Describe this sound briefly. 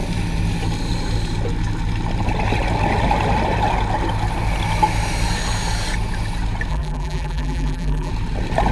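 Underwater sound through a camera housing: a steady low hum.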